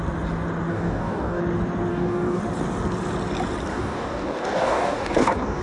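Shallow river water flowing steadily, with a few splashes of water in the last two seconds.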